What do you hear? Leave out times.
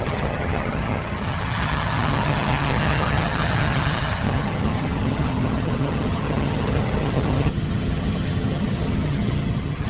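Diesel engines of harvest machinery running steadily: a Cat Challenger track tractor with a grain cart and New Holland CR combines at work.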